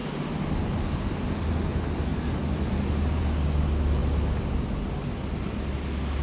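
Wind rumbling on a phone's microphone outdoors, a steady low buffeting that swells toward the end, with one sharp click near the start.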